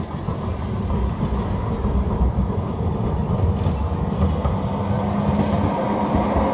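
Articulated low-floor tram running along street track, getting louder as it comes closer. A steady whine strengthens from about halfway, over a low rumble, with a few sharp clicks.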